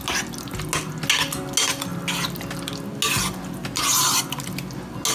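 A utensil stirring a thick mixture of chicken, cheese sauce and broken spaghetti in a bowl, with irregular clicks and scrapes against the bowl.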